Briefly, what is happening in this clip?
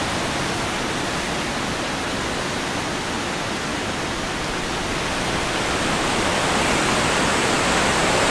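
Water spilling over a river weir and rushing through rocky rapids: a loud, steady rush.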